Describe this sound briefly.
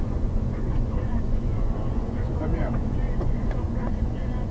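Car-interior noise while driving.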